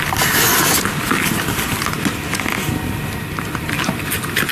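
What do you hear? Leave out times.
A cat crunching and biting a dried bonito chip treat: irregular sharp crunches and crackles, with the foil treat packet crinkling at times.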